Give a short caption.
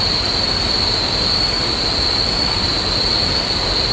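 Field crickets and other grass insects trilling steadily in a continuous chorus over an even hiss.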